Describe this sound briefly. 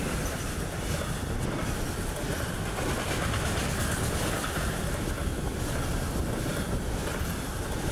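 Intermodal freight train rolling past close by, wagons loaded with lorry trailers: a loud, steady rumble and rattle of wheels on the rails.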